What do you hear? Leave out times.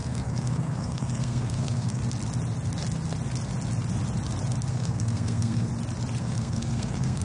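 Pinyon juniper wood fire crackling under steaks sizzling on a stainless-steel grill grate, with a steady hiss and a patter of small crackles as juices drip onto the flames. A faint low hum comes and goes in the background.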